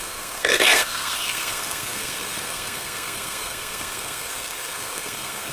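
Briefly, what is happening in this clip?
Chilli sauce sizzling in a metal wok, a steady hiss, with a metal spatula scraping and clinking against the pan in short clusters of strokes several times.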